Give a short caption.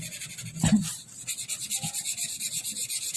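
Felt-tip sketch pen rubbing across paper in quick, even strokes while colouring in a shape, with two brief pauses.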